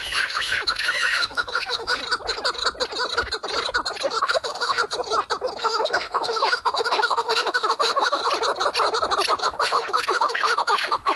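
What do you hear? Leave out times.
Chukar partridge calling.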